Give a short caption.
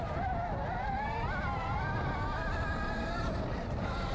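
Sur-Ron Storm Bee electric motocross bike ridden hard on a dirt trail: its electric motor whines, the pitch rising and falling with the throttle, over a steady rush of wind and tyre noise.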